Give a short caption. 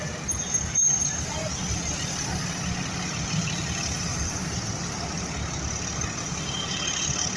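Diesel locomotive engine running with a faint, steady low rumble as the train approaches slowly.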